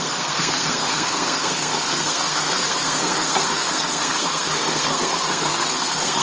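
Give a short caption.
Bathtub filling from the tap: a steady rush of running water, with a few light clicks and taps over it.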